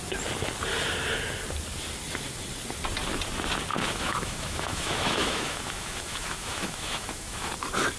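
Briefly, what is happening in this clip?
Soft whispering between two people.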